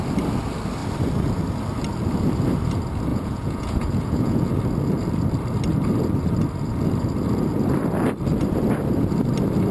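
Wind buffeting the microphone of a handlebar-mounted GoPro Hero 2 on a moving bicycle: a loud, steady, gusting low rumble.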